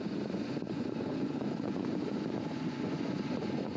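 Motorcycle engine running steadily at low road speed, with wind and road noise, heard from the rider's seat.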